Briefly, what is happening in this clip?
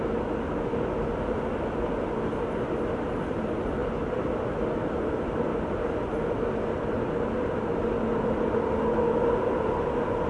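Singapore Downtown Line MRT train heard from inside the car while running underground: a steady rolling rumble with a whine from the traction motors.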